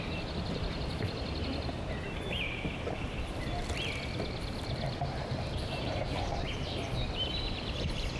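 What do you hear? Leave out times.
Woodland birds chirping and singing in quick, repeated high notes and trills over a steady outdoor background, with footsteps on stone steps.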